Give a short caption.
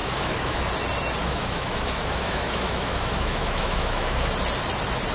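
Steady heavy rain falling on water, a dense hiss of many drops splashing on the surface.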